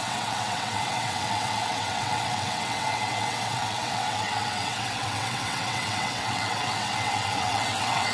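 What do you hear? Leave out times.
A handheld hair dryer running steadily, blowing air over a dog's coat.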